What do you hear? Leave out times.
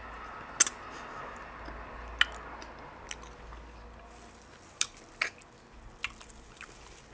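Close-miked eating sounds of okra soup and garri eaten by hand: wet chewing and lip smacks.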